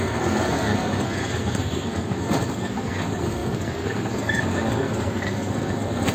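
Steady rumble and rattling from inside a moving auto-rickshaw, its small engine running and its body clattering over rough ground, with a few faint short squeaks.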